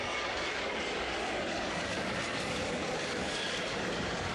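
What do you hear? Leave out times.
Boeing 737-700 jet airliner taking off, its CFM56 turbofan engines at takeoff thrust.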